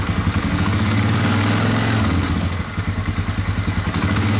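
1999 Polaris Sportsman 500's single-cylinder four-stroke engine running in gear with a pulsing note; the engine speed dips about two and a half seconds in and then picks back up.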